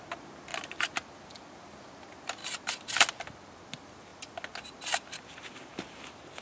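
A shotgun being reloaded by hand with its action open: a scattering of short metallic clicks and clacks as shells go into the receiver and the gun is handled, the loudest about two and a half seconds in.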